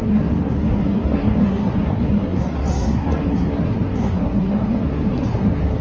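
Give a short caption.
Steady low rumble of a moving electric suburban train, heard from inside the carriage, with a few faint ticks over it.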